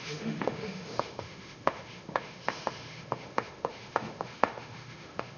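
Chalk writing on a blackboard: a run of faint, sharp taps and clicks, about three a second, as words are written out on the board.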